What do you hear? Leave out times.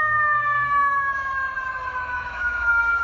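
Dogs howling: a long, slowly falling tone.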